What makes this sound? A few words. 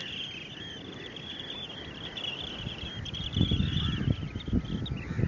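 birds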